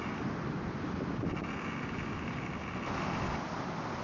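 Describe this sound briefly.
Wind buffeting the microphone over the low rumble of breaking surf.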